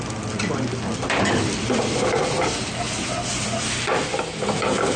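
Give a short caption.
Metal slotted spatula stirring and tossing ketchup fried rice in a skillet over a gas flame, clinking and scraping against the pan again and again, with the rice sizzling.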